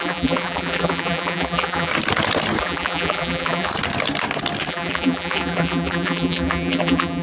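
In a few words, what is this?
applause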